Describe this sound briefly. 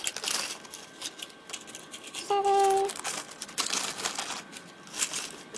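Crinkling and rustling of supplies being handled, a run of irregular crackles, with a few short held voice notes in between.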